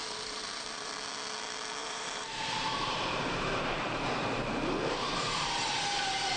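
An angle grinder running, its whine dipping and rising in pitch. It gets louder about two seconds in, after a steady hum.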